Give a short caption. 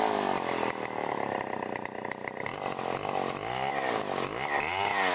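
Two-stroke chainsaw with a CDI ignition running, its engine speed dropping and climbing again and again.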